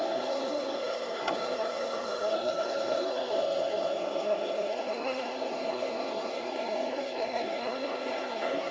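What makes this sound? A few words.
3D printer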